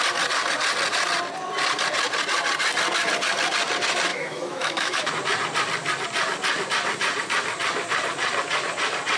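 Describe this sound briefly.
Carrot being grated on a hand-held metal grater: a fast run of rasping strokes, with a few brief pauses.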